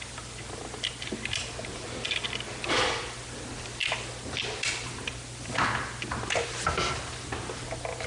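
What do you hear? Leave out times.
Scattered small clicks, taps and rustles of small hard objects being handled, irregular and unhurried.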